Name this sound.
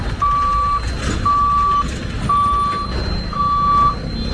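crossing buzzer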